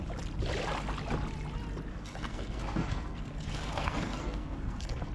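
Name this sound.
kayak paddle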